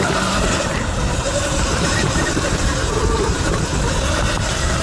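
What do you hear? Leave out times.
Stock 60-volt Sur-Ron Light Bee L1E electric dirt bike riding a rocky dirt trail: a thin electric-motor whine that drifts in pitch with the throttle, under heavy wind buffeting on the helmet microphone and knobby tyres rolling over loose stones.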